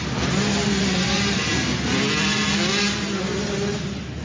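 Several two-stroke 85cc youth dirt bikes revving as they race past, their engine pitch rising and falling with throttle and gear changes; the sound drops off briefly near the end.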